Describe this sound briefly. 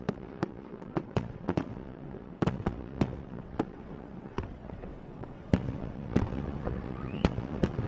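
Aerial fireworks shells bursting in quick succession, with many sharp bangs and crackles over a continuous rumble.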